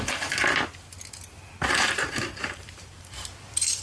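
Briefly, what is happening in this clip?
Loose plastic Lego bricks clattering as they are rummaged by hand and dropped into a cardboard box, in irregular bursts with short pauses between.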